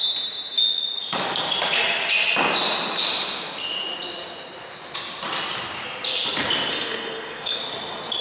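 A referee's whistle blows once for the serve, about a second and a half long, then a volleyball rally: sneakers squeaking on the hardwood hall floor and the sharp smacks of the ball being served and played, echoing in the large gym.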